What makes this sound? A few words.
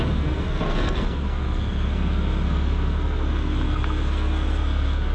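dump truck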